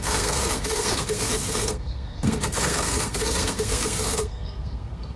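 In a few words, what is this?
welding tool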